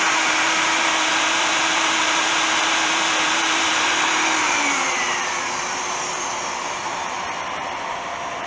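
Makita compact router on a Shapeoko XXL CNC running at high speed, a steady whine over loud rushing noise. A little past halfway its pitch glides down and the sound eases slightly as the router winds down at the end of the carving job, with a steady rushing noise still running afterwards.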